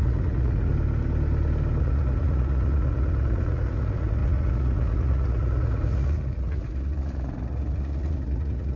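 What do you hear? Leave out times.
Land Rover engine running at steady low revs in low-range gear with the differential locked, heard from inside the cab as the vehicle crawls along on its own over soft ground.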